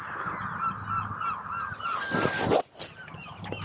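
A golf iron swung and struck off turf: a short rushing swish and a sharp strike a little under three seconds in. Over the first two seconds a rapid run of honking bird calls, about four a second, with a steady low rumble of wind throughout.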